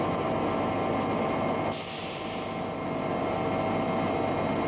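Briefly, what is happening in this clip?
A large extrusion blow moulding machine running with a steady mechanical hum that carries several fixed whining tones. Four short, sharp bursts break through it during the cycle.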